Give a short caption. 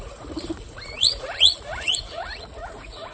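Guinea pigs chewing lettuce with small crisp crunches.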